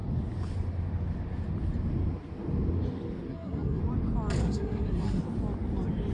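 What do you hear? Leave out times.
A car driving slowly across a snow- and ice-covered parking lot, its engine and tyres making a low hum that grows louder as it comes near.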